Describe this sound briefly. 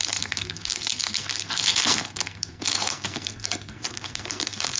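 Foil Pokémon booster pack wrapper being torn open and crinkled by hand: a run of sharp crackles.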